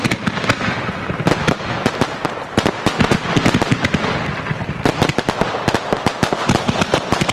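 Professional fireworks display: comet shots and candles firing in rapid succession, a dense stream of sharp pops and bangs over a steady hiss.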